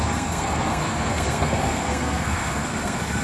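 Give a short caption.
Steady outdoor rumble and hiss, heaviest in the low end, with no distinct knocks or calls standing out.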